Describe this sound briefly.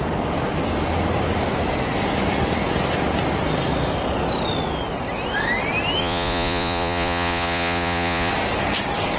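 An XK K120 micro helicopter's brushless motor and rotor whine at a steady high pitch.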